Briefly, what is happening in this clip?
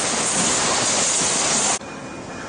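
Pot-handling machinery of an automated greenhouse bench system running.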